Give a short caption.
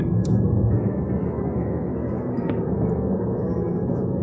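Tesla Model 3 electric car under way, heard from inside the cabin: a steady low road and tyre rumble, with no engine note.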